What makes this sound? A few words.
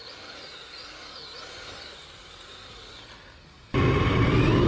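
model engine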